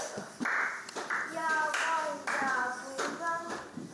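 Hand claps in a steady beat, about six of them roughly two-thirds of a second apart, with high-pitched voices speaking or chanting between the claps.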